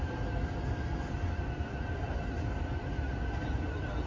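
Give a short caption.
Kintetsu 2800 series electric train running at speed, heard from inside the front car: a steady rumble of wheels on rail with a faint wavering whine above it.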